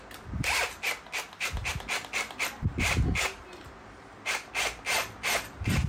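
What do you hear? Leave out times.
Hose-clamp collars being tightened with a small hand tool and 7 mm socket.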